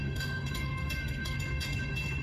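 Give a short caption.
Railroad crossing warning bell dinging rapidly and evenly over the low rumble of a departing train.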